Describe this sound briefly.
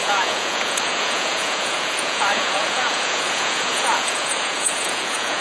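Steady rushing noise of ocean surf, with a few faint brief sounds over it.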